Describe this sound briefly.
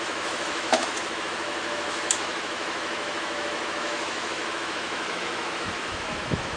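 Electric fan running steadily with a constant hum.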